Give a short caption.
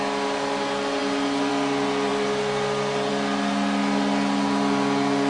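Vancouver Canucks goal horn.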